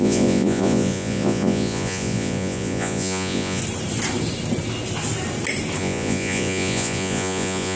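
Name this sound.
cookware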